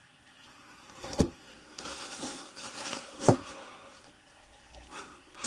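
Handling noise: a crumpled paper tissue rustling as it is handled, with two sharp knocks, one about a second in and another about three seconds in.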